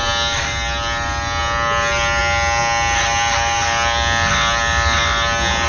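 Electric hair clippers running with a steady hum while being worked over a comb on the side of the head, trimming off excess hair in a clipper-over-comb cut.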